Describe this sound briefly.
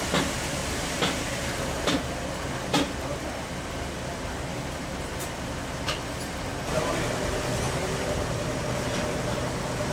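Sawmill machinery running with a steady hum.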